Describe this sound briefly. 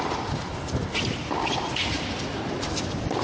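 Tennis ball struck back and forth with racket strokes in a long baseline rally on a hard court.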